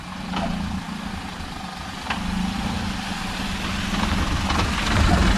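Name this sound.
car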